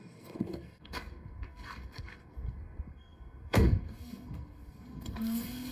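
Light plastic clicks as a washer jet nozzle is worked into its housing, then a single loud thump about three and a half seconds in as the Audi Q3's bonnet is shut. Near the end the windscreen washer pump starts with a steady whirring hum and a hiss of fluid spraying from the jets.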